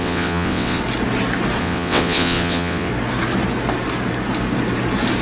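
Two dogs tussling in a fabric dog bed, with light metallic jingles and clicks of their collar tags in short scattered clusters.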